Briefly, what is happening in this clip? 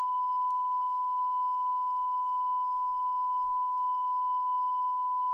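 Steady, unbroken sine test tone from Pro Tools' Signal Generator, with equal left and right level, used as a continuous reference to balance the two channels of a stereo analogue compressor.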